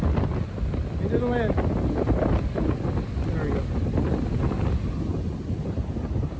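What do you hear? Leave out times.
Strong, gusting storm wind from a passing hurricane buffeting the microphone, over the rush of heavy breaking surf.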